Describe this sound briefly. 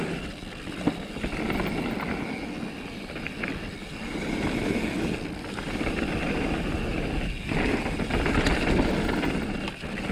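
Mountain bike riding down a dirt trail: a steady rush of tyre and wind noise, with the bike rattling and knocking over bumps again and again.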